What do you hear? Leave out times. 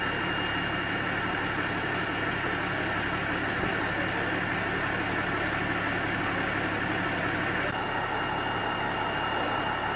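Engine running steadily, a continuous drone with several constant tones.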